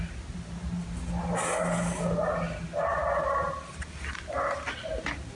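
A Lhasa Apso making three short, soft vocal sounds, about two, three and nearly four and a half seconds in.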